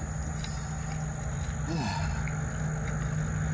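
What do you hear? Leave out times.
A vehicle's engine running as a steady low hum, slowly getting louder.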